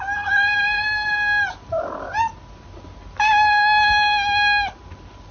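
Domestic cat meowing: three long, level meows of about a second and a half each, with a short, rougher call between the first two.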